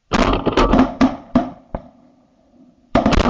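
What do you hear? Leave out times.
Shotguns fired in volleys by several hunters.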